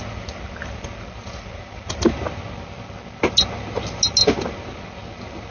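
A few light clicks and taps over a quiet room: a sharp one about two seconds in, then a quick cluster of small, bright clicks a second or two later.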